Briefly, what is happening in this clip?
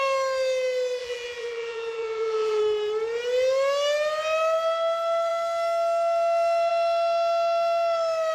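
Federal Signal RSH-10 Thunderbeam rotating outdoor warning siren sounding the attack signal.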